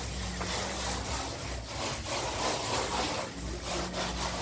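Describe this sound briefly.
Hand float rubbing over a damp plastered wall, scraping back and forth in repeated strokes.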